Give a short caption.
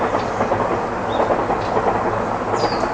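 Birds calling.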